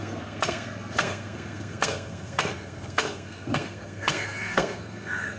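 Heavy machete-like fish knife chopping into the head of a large barrier trevally on a wooden table: eight sharp chops, about two a second, stopping a little after four and a half seconds in.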